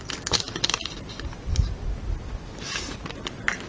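A shiny Panini sticker packet being torn open and its wrapper crinkled: a cluster of sharp crackles in the first second, then another crinkly burst about three seconds in.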